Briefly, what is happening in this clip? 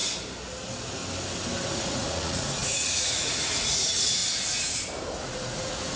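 Automatic krupuk slicing machine running, its blade slicing a log of cracker dough with a high scraping rasp.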